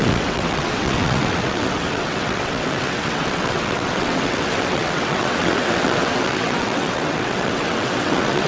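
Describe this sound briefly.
Steady rush of sea water and wind: an even, unbroken wash of noise with slight swells in level.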